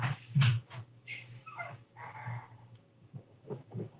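A man crying, trying to compose himself: a few short choked sounds in the first second, then quieter breaths.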